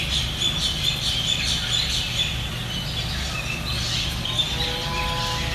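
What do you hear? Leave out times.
Outdoor ambience: small birds chirping and twittering throughout over a steady low rumble.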